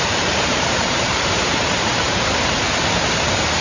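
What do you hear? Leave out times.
Waterfall in full rainy-season flow, a steady rush of water over rock ledges.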